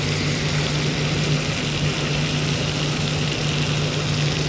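Garlic butter in a sauté pan giving a faint, steady sizzle just after the heat is turned off, over a steady low hum.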